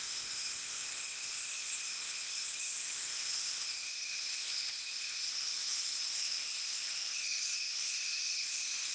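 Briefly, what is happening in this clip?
Handheld electric router running at high speed with a steady high-pitched whine, its bit cutting a carved pattern into a wooden door panel.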